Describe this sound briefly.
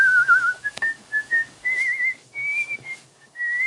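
A person whistling a slow tune: clear single notes in short phrases, held notes wavering with vibrato.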